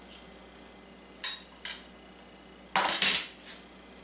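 A fork clinking against a dinner plate a few times, then a louder clatter about three seconds in as the plate is set down on the counter.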